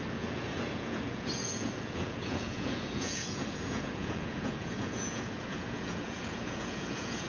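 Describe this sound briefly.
Freight cars (steel coil cars and covered hoppers) rolling past close by: a steady rumble and clatter of steel wheels on rail, with high-pitched wheel squeal that comes and goes.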